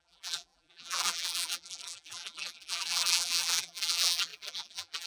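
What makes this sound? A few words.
plastic wrapper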